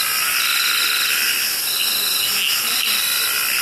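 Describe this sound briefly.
Rainforest ambience of insects and birds.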